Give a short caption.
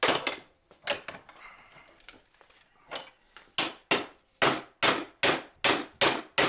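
Hand hammer striking a red-hot iron tenon, peening it over to rivet a scrolled bar in place.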